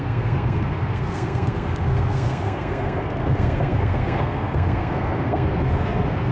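Steady freeway driving noise heard from inside an electric car's cabin: tyre and wind noise with a deep, even rumble, from heavy trucks close alongside in the next lane.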